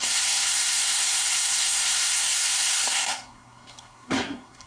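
Cordless electric screwdriver running steadily for about three seconds, driving in a screw, starting and stopping abruptly. A single sharp click follows near the end.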